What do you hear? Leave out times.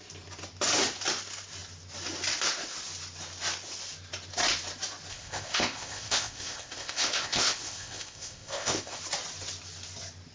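Cardboard shipping box being opened by hand: irregular rips of packing tape, scrapes and knocks of the cardboard flaps, with a steady low fan hum underneath.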